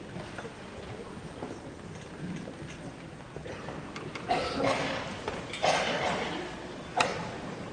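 Concert hall room noise between pieces, with a few short rustling noises from the band and audience settling a little over halfway through and one sharp click near the end.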